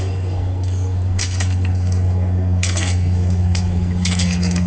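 Steel garden hoe chopping into soil, three sharp scraping strikes about a second and a half apart, over a steady low hum.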